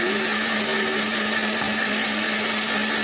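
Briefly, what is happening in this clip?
Wansa countertop blender switched on and running at one steady speed, blending a white liquid cream mixture.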